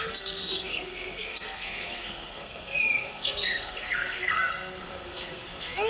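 Several birds calling at once: short whistled notes and chirps that sweep up and down and overlap, over a steady high insect drone. A louder burst of calls comes near the end.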